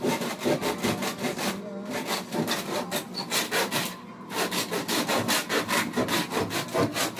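Handsaw cutting wood in quick, regular strokes, with two brief pauses in the sawing.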